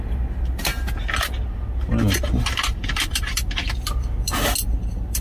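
Irregular light metallic clinks and rattles from handling an insulated food jar and eating utensils, over a steady low rumble.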